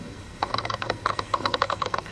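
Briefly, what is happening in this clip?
Camera lens autofocus motor ticking in about a dozen short bursts of rapid clicks as it hunts for focus, over a faint steady hum.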